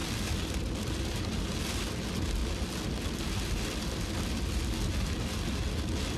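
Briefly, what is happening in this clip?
Heavy rain pelting a moving car, heard from inside the cabin, over a steady low rumble of tyres on the wet road, with the windscreen wipers sweeping.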